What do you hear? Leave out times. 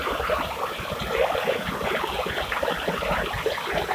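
Water pouring over a small mill weir into the river below, a steady rushing and splashing.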